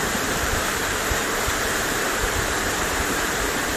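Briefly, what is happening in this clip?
Waterfall pouring into a shallow rocky pool: a steady, even rush of falling water.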